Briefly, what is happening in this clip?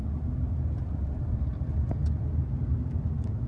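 Car driving slowly, heard from inside the cabin as a steady low rumble of engine and tyres, with a few faint ticks.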